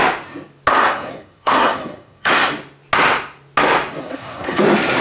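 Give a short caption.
Wooden mallet striking a chisel into wood in quick runs of sharp blows, with short pauses between runs.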